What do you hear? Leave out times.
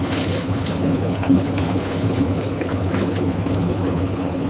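Malt being tipped from a plastic bag into the mash a little at a time, over a steady machine hum with several pitches.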